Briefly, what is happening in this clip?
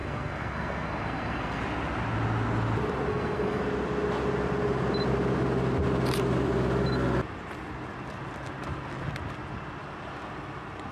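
Outdoor ambience broken by abrupt edits.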